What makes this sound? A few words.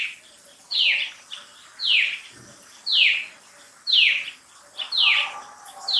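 animal call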